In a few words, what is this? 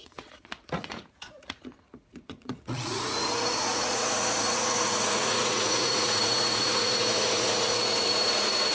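vacuum cleaner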